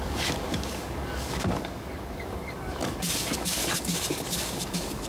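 Boots on a wet wooden ship's deck: one sharp knock, then from about three seconds in a quick, uneven run of footsteps and knocks.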